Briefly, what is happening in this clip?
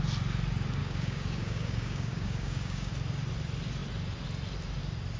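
Outdoor ambience.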